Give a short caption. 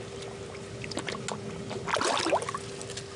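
Water splashing at a pond's surface as koi and goldfish crowd up.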